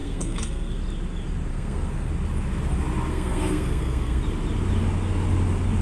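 A vehicle engine idling with a low steady hum that grows stronger about four and a half seconds in, with faint bird chirps.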